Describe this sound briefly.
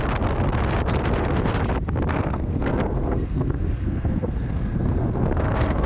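Wind rushing over a helmet-mounted camera microphone on a moving motorcycle, with a steady low rumble of engine and road noise underneath.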